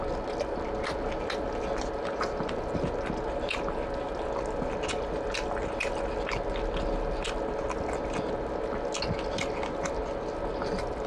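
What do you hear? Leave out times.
Close-miked eating of boiled pork (suyuk): irregular wet mouth clicks and smacks of chewing, with a steady low hum beneath.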